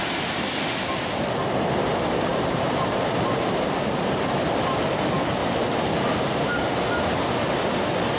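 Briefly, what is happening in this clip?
Steady rushing of a waterfall and the stream in its rocky gorge.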